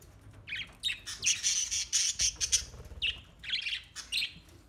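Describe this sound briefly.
A flock of budgerigars chattering and chirping.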